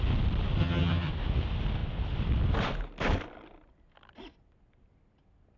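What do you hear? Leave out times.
Steady air rush on the onboard camera of a radio-controlled model Cessna flying low over grass.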